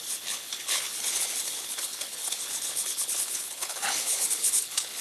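Cloth cleaning patch rubbing over the oiled blued steel of a Rossi Circuit Judge revolving carbine, a faint scratchy rubbing with small squeaks, a little louder near the end. The squeak is the sign of metal wiped squeaky clean.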